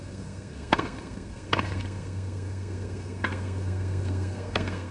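Tennis ball struck back and forth by rackets in a rally: four sharp pocks at uneven intervals of about a second, over a low steady hum.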